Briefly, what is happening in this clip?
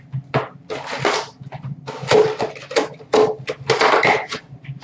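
Trading-card packs being handled: crinkling wrappers and cards rustling and sliding in a string of short bursts.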